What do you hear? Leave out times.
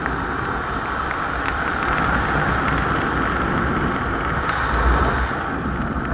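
Steady wind rushing past a helmet-mounted camera during flight under an open parachute canopy, with a few stronger low gusts of buffeting.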